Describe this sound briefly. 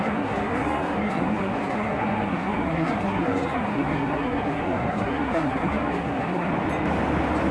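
Steady roar inside a Boeing 737-900ER cabin in cruise: jet engine and airflow noise.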